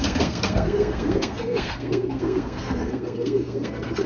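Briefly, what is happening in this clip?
Racing pigeons cooing, many calls overlapping one another without a break, with scattered sharp clicks and taps and a steady low hum underneath.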